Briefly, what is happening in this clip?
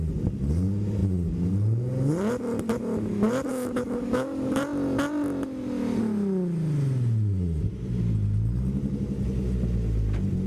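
Swapped 2.8-litre VR6 engine of a Mk1 VW Cabriolet, running through an OBX header and Borla exhaust. It starts as a low steady note.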